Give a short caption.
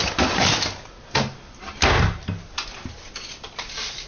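Handling noise from a camera tripod being carried and set up: irregular rustling, clicks and clatter.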